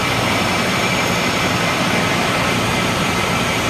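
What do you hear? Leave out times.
CNC fast-wire saw running steadily, its spinning wire cutting through a slab of rock wool insulation. It makes an even whirring hiss with faint steady high whines and a low hum, unchanging throughout.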